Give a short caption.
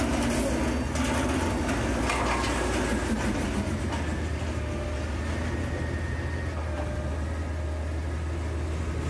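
Engine of a 2016 Autocar front-loader garbage truck running steadily.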